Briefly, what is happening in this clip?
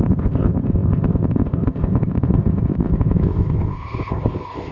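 Wind buffeting the microphone and the rumble of wheels rolling over rough asphalt while riding.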